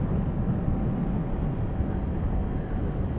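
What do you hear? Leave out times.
Suzuki GSX-R600 sportbike's inline-four engine running steadily at cruising speed, mixed with wind and road noise.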